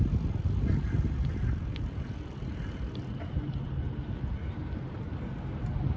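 Wind rumbling and buffeting on the microphone of a bicycle-mounted camera while riding, over the low hum of road traffic, with a few faint ticks.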